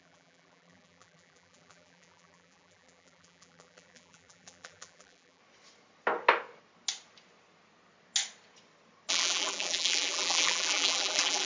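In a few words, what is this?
faucet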